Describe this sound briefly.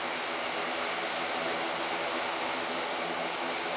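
Airbus A400M's four Europrop TP400-D6 turboprop engines running as the aircraft taxis, a loud, steady whine over the drone of its eight-bladed propellers.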